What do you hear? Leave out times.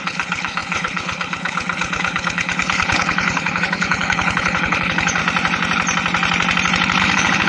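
A two-wheel hand tractor's single-cylinder diesel engine running steadily with an even, rapid beat, growing louder as it works through the flooded paddy.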